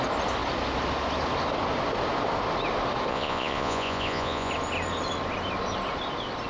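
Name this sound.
birds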